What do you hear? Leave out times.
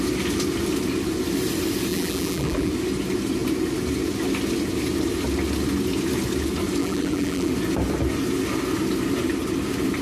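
Steady kitchen hum.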